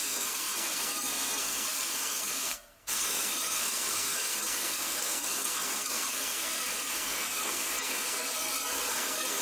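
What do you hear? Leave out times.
Sandblast cabinet nozzle blasting abrasive onto the cast body of a Leytool hand drill.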